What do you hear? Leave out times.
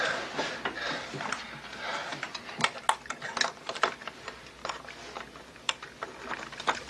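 A hairpin picking an old door lock: many small metallic clicks and scrapes in the keyhole, irregular and quick.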